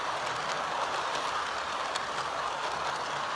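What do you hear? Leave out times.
MTH R33 O-gauge model subway train running along the track past the microphone.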